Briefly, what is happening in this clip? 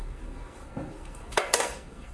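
Chalk writing on a chalkboard: a series of sharp taps and short scratchy strokes as characters are written, over a steady low room hum.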